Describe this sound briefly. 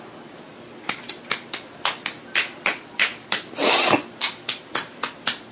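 Fingers tapping on a bare pregnant belly.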